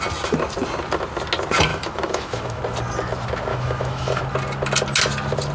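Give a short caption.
Hammer striking the handle of a screwdriver wedged into the seam of a Ford F-150's rusty steel rear differential cover, driving it in to pry the cover loose.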